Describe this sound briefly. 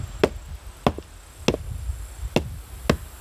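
Hand-held ground stone axe head chopping a green branch on a wooden board.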